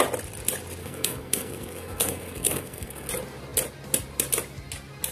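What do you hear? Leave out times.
Two Beyblade Burst tops spinning in a clear plastic stadium and clashing, giving sharp clicks.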